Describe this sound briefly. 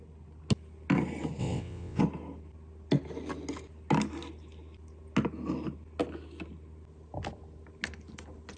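Cosmetic items and plastic organizers being handled and set down on a vanity desk: a string of separate clicks, knocks and short scrapes at irregular spacing.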